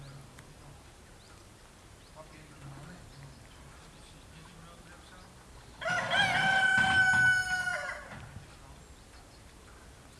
Očová, Slovakia, Mateja Bela Funtíka - o osveti / on enlightenment
Binaural recording made at the birthplace of the proponent of Slovak Enlightenment Matej (Matthias) Bel (1684 – 1749)